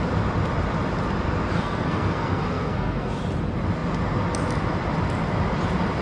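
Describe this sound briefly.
Steady low rumble of vehicle noise, with a few faint clicks.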